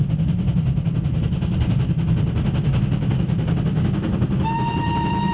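Steam locomotive working a train, with a loud low rumble and a fast, even beat. About four and a half seconds in, its steam whistle starts one long, steady note that is still sounding at the end.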